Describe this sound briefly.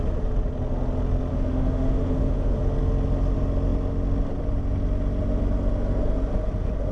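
Motorcycle engine running steadily while riding at cruising speed, with a heavy low rumble of wind noise across a helmet-mounted camera microphone.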